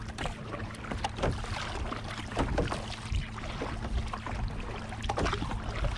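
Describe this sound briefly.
Double-bladed paddle strokes on a sea fishing kayak: the blades dip and splash in the chop with water sloshing along the hull, in repeated irregular splashes over a steady rush of water, with a faint steady low hum underneath.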